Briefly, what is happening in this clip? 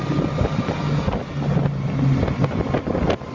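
Triple Mercury Verado 300 outboards running hard, driving the boat up to planing speed.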